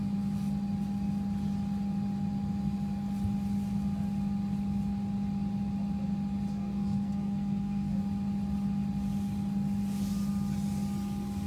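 Passenger jet cabin noise: a steady drone with a strong low hum and a fainter higher whine held throughout, easing slightly near the end.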